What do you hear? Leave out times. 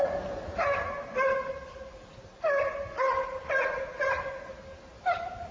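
Scent hound baying on the trail of a hare.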